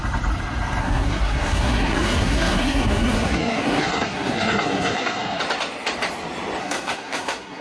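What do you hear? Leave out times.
Twin ALCO WDG3A diesel locomotives, with 16-cylinder ALCO 251 engines, pass with a heavy low engine rumble while hauling a passenger train up a gradient. The coaches follow with rapid clickety-clack of wheels over rail joints.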